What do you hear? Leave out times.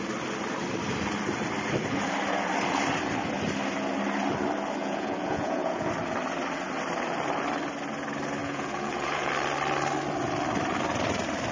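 Firefighting helicopter carrying a slung water bucket flying past, its rotor and engine making a steady drone.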